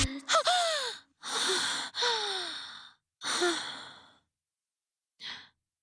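A woman jolting awake with a sharp gasp over a short low thud, then four heavy, voiced, sighing breaths, each falling in pitch and each fainter than the last, and a faint breath near the end.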